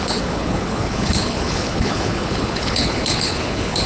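A handful of faint, irregularly spaced clicks from a computer mouse as the 3D view is zoomed and turned, over a low room hiss.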